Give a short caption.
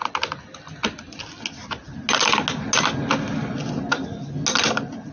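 A 13 mm metal spanner turning the nut that clamps the guide bar of an electric chainsaw, making a run of irregular small metallic clicks.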